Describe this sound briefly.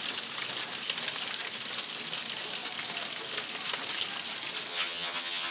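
Hailstorm: hail and rain pelting a wooden deck and patio furniture in a dense, steady patter of countless small hits.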